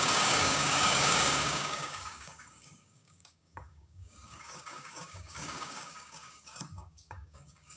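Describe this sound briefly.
Scissors snipping through fabric in short clicks and crunches.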